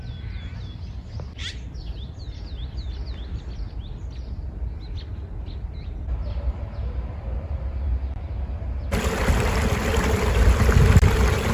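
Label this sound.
stream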